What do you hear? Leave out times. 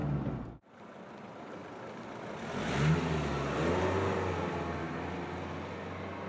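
1987 Mercedes-Benz G-Wagen 240 GD's diesel engine pulling through the gears of its manual gearbox, its note rising several times under acceleration, together with loud wind and road noise. The sound comes in three cut-together stretches, the first mostly wind and road noise.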